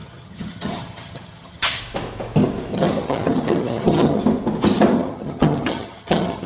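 A plywood platform with 2x4 legs being worked into a UTV's rear seat well, making a string of irregular wooden knocks and scrapes.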